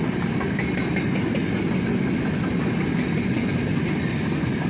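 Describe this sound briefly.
Freight train of open gondola wagons rolling past at speed: a steady rumble and clatter of steel wheels on the rails, with a faint high metallic ringing above it.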